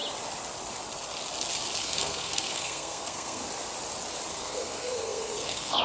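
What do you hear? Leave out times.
Garden hose spray nozzle watering a raised vegetable bed.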